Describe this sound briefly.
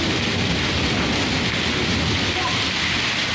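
Very heavy rain pouring down: a dense, steady hiss of drops hitting surfaces.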